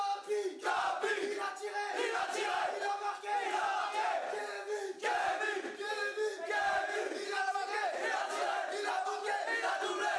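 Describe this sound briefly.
A group of footballers chanting and singing loudly together in a small room, celebrating a cup win.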